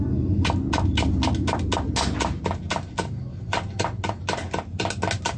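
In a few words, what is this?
knife chopping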